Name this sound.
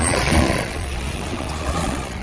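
ocean waves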